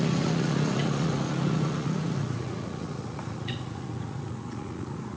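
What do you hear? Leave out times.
A motor vehicle passing.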